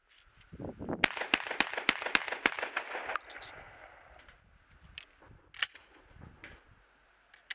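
Panzer Arms M4 12-gauge semi-automatic shotgun firing six quick shots over about two seconds. After that come scattered light clicks of shells being pushed into the tube magazine.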